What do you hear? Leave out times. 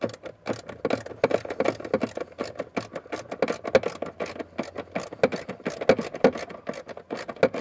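Ratchet and socket clicking in quick runs as the bolts holding the heater blower motor are backed out from underneath, with scattered knocks of tools against the plastic blower housing.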